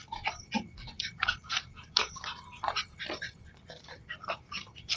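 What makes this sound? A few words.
footsteps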